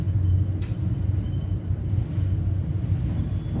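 Hydraulic elevator car travelling down, heard from inside the cab as a steady low hum, with one faint tick about a second in.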